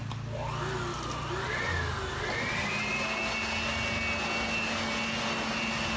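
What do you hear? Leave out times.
A high-pitched electric motor whine, like a vacuum cleaner.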